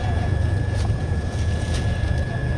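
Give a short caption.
Traxxas TRX-4 RC rock crawler's electric motor and geared drivetrain running as it crawls over rock: a steady high whine over a low rumble.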